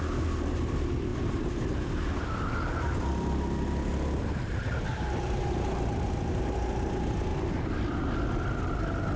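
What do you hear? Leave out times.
Indoor rental kart's engine heard onboard, running loud and steady, its pitch rising and falling as the driver accelerates and lifts through the corners. A few short higher squeals come through, typical of tyres scrubbing in the turns.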